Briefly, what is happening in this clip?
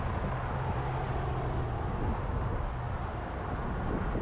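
Steady low rumble of idling vehicle engines and passing traffic while the car sits stopped at a light.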